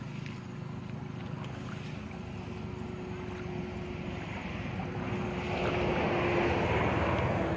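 Water sloshing and splashing as people wade and drag a hand net through a shallow canal, growing louder about five and a half seconds in, over wind rumble on the microphone and a steady faint hum.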